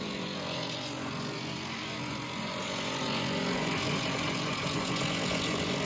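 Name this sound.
impact wrench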